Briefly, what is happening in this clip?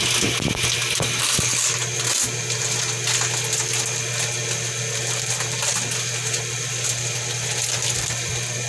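Minced garlic and onion sautéing in melted butter in a nonstick pan: a steady sizzle with bursts of crackling pops.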